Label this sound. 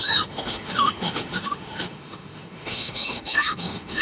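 knife sharpening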